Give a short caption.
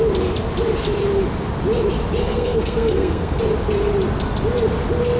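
Repeated owl calls in a dark forest at night, along with faint high chirps.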